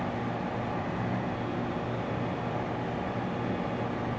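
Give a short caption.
Industrial compressor running steadily: an even mechanical hum with a few steady low tones under a constant hiss.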